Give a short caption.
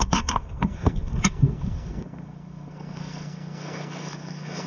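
Metal tools and bolts clinking, knocking and scraping as gearbox mounting bolts are worked out and parts handled.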